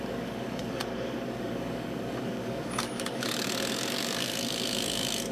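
Impact wrench running for about two seconds, about three and a half seconds in, driving a rear brake caliper bracket bolt tight. A few clicks come just before it, over a steady shop hum.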